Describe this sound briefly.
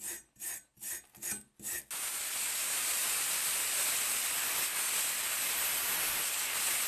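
A hand wire brush scrubbing rust off a steel tool handle in quick strokes.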